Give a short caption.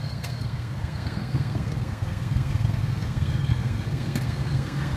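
Steady low rumble of motor traffic, with a few faint clicks.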